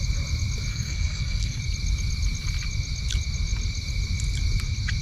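Night insects, crickets, trilling: several steady high tones, one of them pulsing fast and evenly, over a low rumble and a few faint clicks.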